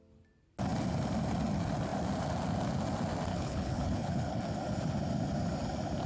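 Instant ramyeon at a hard boil in a metal pot: a dense, steady bubbling rush that starts abruptly about half a second in.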